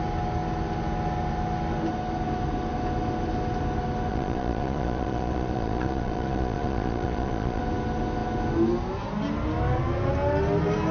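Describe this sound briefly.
Concrete boom pump truck's diesel engine running steadily.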